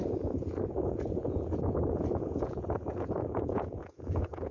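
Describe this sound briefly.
Wind buffeting the phone's microphone on an open high rooftop.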